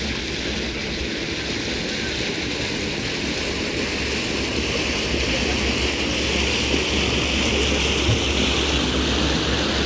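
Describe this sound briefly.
A cruiser's MerCruiser 7.4 inboard engine running at idle speed, a steady low rumble, under a rushing hiss of water moving along the hull.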